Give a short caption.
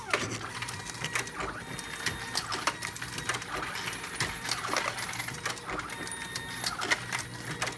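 AmmoBot MK1 automated reloading press running 9mm Luger.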